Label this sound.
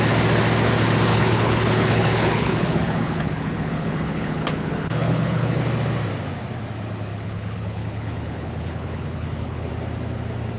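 car engine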